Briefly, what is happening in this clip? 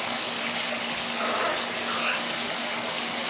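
Steady splashing of running water from a garden pond, with a faint steady hum under it. About eight short, croaky parrot calls are scattered through it.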